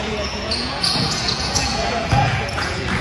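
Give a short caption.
A basketball dribbled and bouncing on a hardwood gym floor during play, with indistinct voices of players and onlookers.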